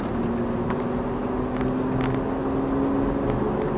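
Car driving on a highway, heard from inside the cabin: a steady engine hum over road noise, its pitch rising slowly and then dropping back about three and a half seconds in.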